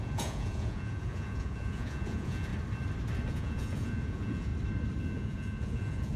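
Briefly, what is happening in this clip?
Double-stack intermodal container train rolling past, its cars making a steady heavy rumble with a thin high squeal running throughout and a couple of sharp clanks.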